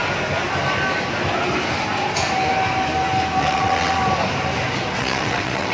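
Busy eating-place ambience: indistinct background chatter over a steady low hum.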